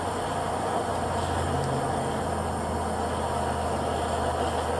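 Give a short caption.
Steady roar of a propane-fired melting furnace's burner, running at an even level with a low hum underneath.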